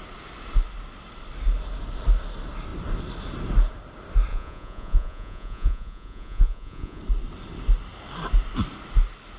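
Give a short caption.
Surf washing and churning around a paddleboard close to the water.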